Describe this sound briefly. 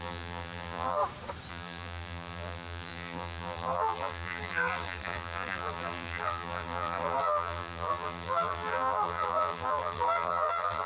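A flock of waterfowl calling.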